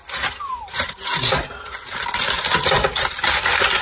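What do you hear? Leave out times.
Aluminum foil wrapping crinkling and rustling as it is pulled open by hand, in irregular crackles.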